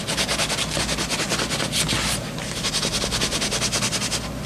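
Watercolour crayon scribbled on journal paper in quick, even strokes, a dry scratching rub with a couple of brief pauses.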